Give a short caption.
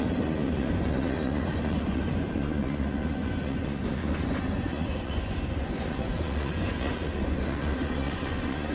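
Freight train's cars rolling past: a steady rumble of steel wheels on the rails with clatter over the rail joints.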